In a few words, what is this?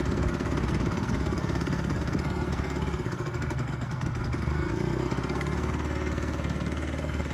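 motorcycle engine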